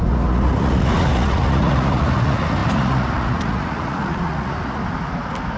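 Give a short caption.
Street traffic: two cars pass one after the other.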